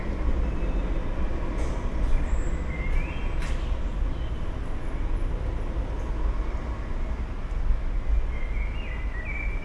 resonances and traffic sounds below Pont Bleue
(Olympus LS5, PrimoEM172)